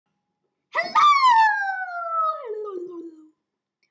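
A high female voice giving one long howl, about a second in, that jumps up to a squeal and then slides steadily down in pitch for about two and a half seconds before stopping.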